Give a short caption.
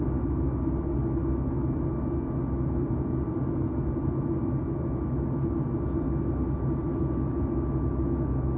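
Steady cabin noise inside a Boeing 737 MAX 8-200 in flight: an even drone of its CFM LEAP-1B engines and rushing air, with a thin constant whine above it.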